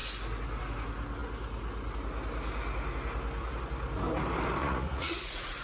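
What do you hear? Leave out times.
Diesel engines of heavily overloaded dump trucks running under load on a steep grade, with the engine pitch rising and falling. Short sharp air-brake hisses cut in several times.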